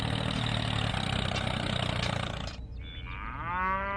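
A tractor engine running steadily, cutting off suddenly a little under three seconds in. Then a cow moos once, one long call that rises, holds and drops away.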